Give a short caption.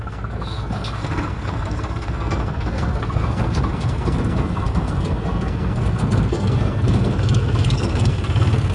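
Tractor diesel engines running close by.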